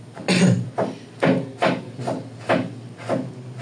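A series of about eight irregular knocks and scrapes, the loudest about half a second in, over a steady low hum.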